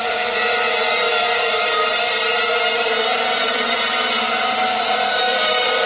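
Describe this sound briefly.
Emax MT2204 2300KV brushless motors spinning Gemfan 5x3 three-blade props on a 250-size FPV racing quadcopter in flight: a steady many-toned whine that wavers in pitch with the throttle.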